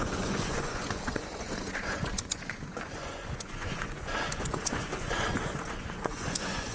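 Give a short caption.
Mountain bike ridden along a dirt singletrack trail: steady low wind rumble on the microphone, with tyre noise and frequent rattling clicks from the bike over rough ground.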